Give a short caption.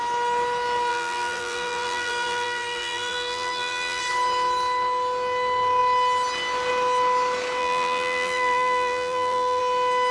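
DeWalt-powered cutter head on a gantry slab-flattening machine running as it surfaces a wood slab: a loud, steady high-pitched whine with many overtones.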